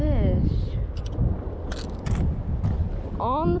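Wind buffeting the microphone, a steady low rumble, with brief voices near the start and near the end and a few sharp clicks in between.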